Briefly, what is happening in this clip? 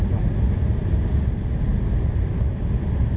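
Steady cabin noise inside an Embraer 170 airliner on approach: the even rush of airflow and the wing-mounted General Electric CF34 turbofan engines running, heaviest in the low rumble.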